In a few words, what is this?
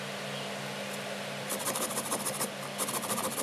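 grater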